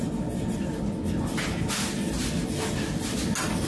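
Low steady hum with a few faint clicks and rustles of things being handled at a kitchen counter.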